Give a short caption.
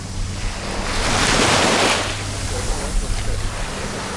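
Small waves washing onto a sandy beach.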